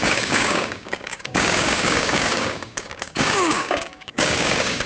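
Half-inch impact wrench with a 22 mm socket hammering lug nuts off a truck wheel, in four rattling bursts with short pauses between them.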